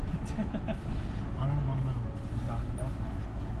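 Steady low rumble of wind buffeting the microphone on an open boat, with indistinct voices in the background.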